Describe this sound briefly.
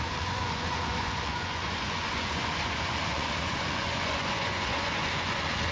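Santa Fe freight train of piggyback truck trailers and diesel locomotives passing close by: a steady heavy rumble of wheels on rail.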